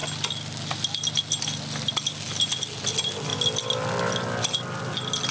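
A metal takoyaki pick repeatedly clicking and tapping against a takoyaki pan as cooked balls are flicked out into a paper tray. The ticks ring briefly over a steady low hum.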